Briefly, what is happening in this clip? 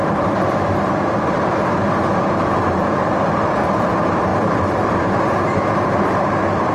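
DART light rail train running along the line, heard from inside the car: a steady rumble of wheels on rail and running noise.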